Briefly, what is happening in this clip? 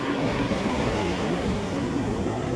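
Whitewater rapid rushing loudly around a kayak, the churning water close to the microphone as the boat runs through the waves.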